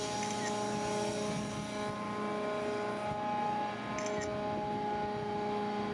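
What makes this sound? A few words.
grab dredger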